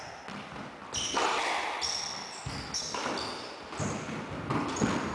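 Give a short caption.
Squash rally.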